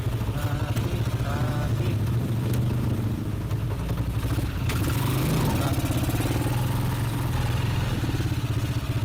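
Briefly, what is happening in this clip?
A motorcycle engine running loudly right by the microphone, heard from inside a tricycle sidecar as it rides. The engine note is mostly steady.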